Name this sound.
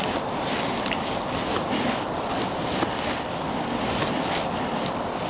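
knife on wood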